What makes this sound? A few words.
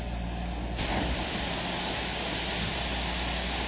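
pressure washer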